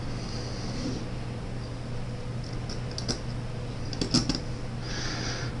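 A few small, light clicks from fingers handling a tiny knife screw and tools, about halfway through and again a little later. They sit over a steady low hum, with a soft hiss at the start and near the end.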